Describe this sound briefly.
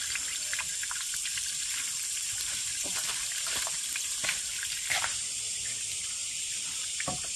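Soft, steady hiss of running water with scattered light clicks and taps.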